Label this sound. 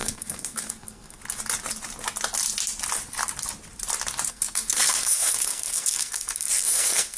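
plastic wrap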